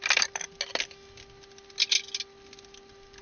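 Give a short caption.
Refrigerator shelves and bins being handled and taken out: scattered clinks and knocks, over a steady hum that runs throughout.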